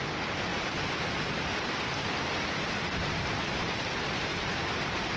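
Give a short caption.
Heavy rain pouring steadily onto standing water and leaves, an even hiss of countless drops.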